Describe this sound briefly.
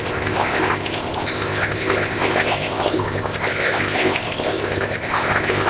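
Steady ambient noise of wind and lake water, with no single distinct event.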